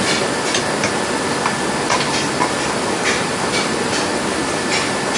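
A few light, sharp clicks and taps, scattered and irregular, the loudest about two seconds in, over a steady background hiss.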